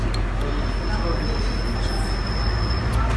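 Several buses and street traffic running close by, a steady low rumble, with a thin high steady whine joining about half a second in.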